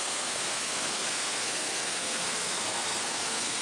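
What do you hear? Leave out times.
Waterfall pouring over rock into a pool: a steady, even rush of falling water.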